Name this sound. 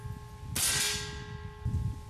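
air rifle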